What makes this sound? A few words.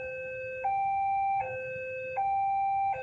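crossing alarm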